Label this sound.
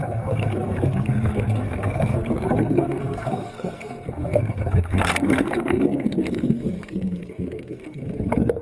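underwater bubbles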